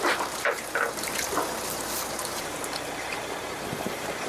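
Sea water sloshing and lapping against the side of the boat as a steady wash. A few short rustles and knocks from handling gear come in the first second and a half.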